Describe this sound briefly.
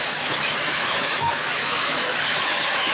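Brushless electric off-road RC cars racing around a dirt track, a steady mix of high motor whine and tyre noise.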